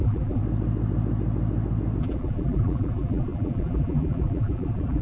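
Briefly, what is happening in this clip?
Mercury Grand Marquis V8 with a straight-piped dual exhaust, heard at the tailpipes, idling steadily.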